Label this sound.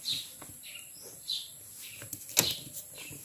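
bird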